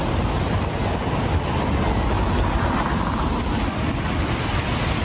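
Wind buffeting a phone microphone outdoors: a loud, steady rumbling noise, heaviest in the low end.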